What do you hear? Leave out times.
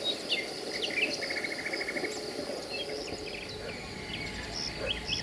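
Evening outdoor ambience.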